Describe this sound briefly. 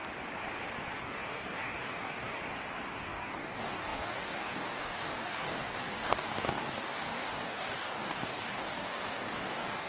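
Steady rushing of water.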